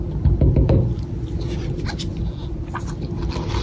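A quick cluster of three or four light knocks from handling plastic paint cups, about half a second to a second in, then only a faint steady room hum.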